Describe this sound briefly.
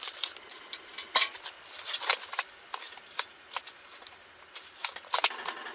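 A plastic vacuum pack of in-shell peanuts crinkling and crackling as it is torn open and handled, with sharp clicks and cracks as the peanut shells are broken by hand.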